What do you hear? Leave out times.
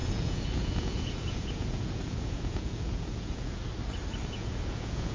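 Steady outdoor ambience: an even rushing hiss over a low rumble, with a few faint, short bird chirps now and then.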